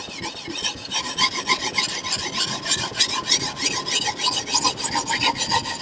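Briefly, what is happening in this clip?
CBN sharpening stone on the guide rod of a KosiM sharpener, stroked back and forth along a VG-10 knife's edge: a continuous scraping rasp. A few faint clicks come first as the stone is fitted.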